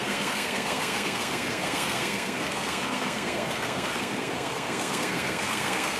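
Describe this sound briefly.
Express passenger train passing at speed.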